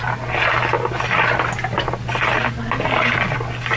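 A spoon stirring a soupy rice mixture in a plastic bowl: repeated wet scraping and squishing strokes, about one or two a second.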